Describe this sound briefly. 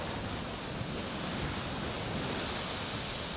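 Heavy surf crashing into a narrow rocky inlet.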